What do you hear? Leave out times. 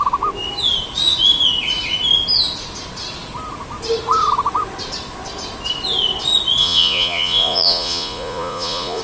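A dove cooing, a series of soft low notes repeated over and over.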